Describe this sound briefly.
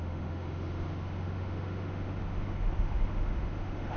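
An old car's engine running steadily as the car drives.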